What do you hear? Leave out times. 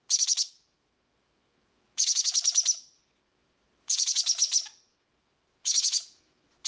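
Baby green-cheeked conures, three to four weeks old, giving begging calls to be fed.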